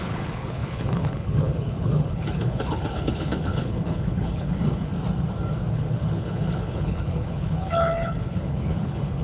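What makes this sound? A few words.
car horn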